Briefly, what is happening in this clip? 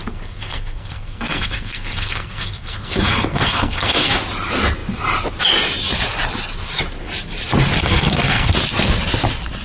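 Hands working in a car's engine bay around the intake manifold temperature sensor's connector: glove and sleeve rustling against hoses and parts, scattered small clicks, and a few sharper knocks.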